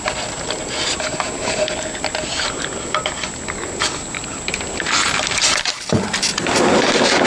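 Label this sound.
ambient noise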